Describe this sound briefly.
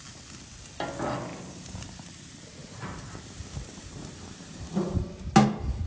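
Pork chops sizzling on the grates of a Char-Broil Commercial Series gas grill, a steady hiss.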